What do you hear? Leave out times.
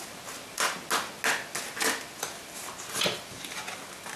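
Tarot cards handled and laid down on a wooden table.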